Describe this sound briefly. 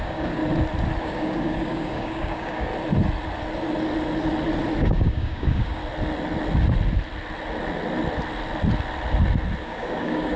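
Riding noise from a camera on a moving bicycle: wind buffeting the microphone in irregular low thumps over a steady droning road hum.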